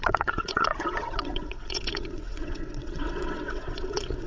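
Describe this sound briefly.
Water gurgling and sloshing against the camera, with irregular knocks and a few heavier thumps.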